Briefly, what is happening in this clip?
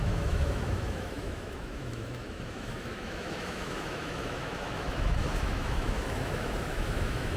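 Sea surf washing and breaking on a rocky shore, a steady rushing wash, with wind buffeting the microphone in gusts.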